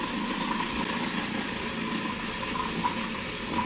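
Food processor running steadily, its blade pureeing chickpeas into hummus.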